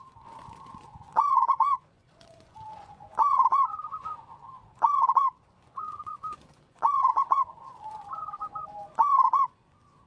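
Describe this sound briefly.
Local zebra dove (perkutut) singing without pause.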